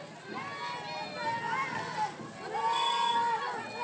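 Children's voices shouting slogans in a crowd, with one long drawn-out call near the end.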